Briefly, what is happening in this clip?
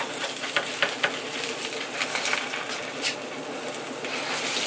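Eggs sizzling as they fry in a skillet, with a spatula scraping and tapping against the pan as they are worked and lifted out.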